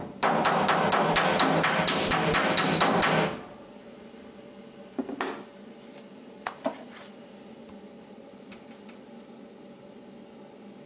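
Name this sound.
hammer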